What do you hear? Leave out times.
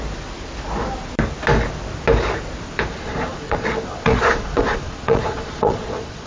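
Flat metal scraper scraping impurities off the underside of a cooled beeswax ingot: a run of short, irregular scraping strokes.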